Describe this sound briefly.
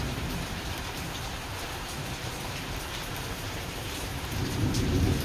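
Heavy rain pouring down steadily in a thunderstorm.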